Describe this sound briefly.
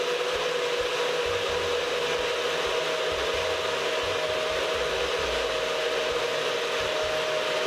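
Nutribullet blender motor running at full speed, blending berries, seeds and coconut milk into a shake. It starts abruptly, and its whine rises slightly in pitch over the run.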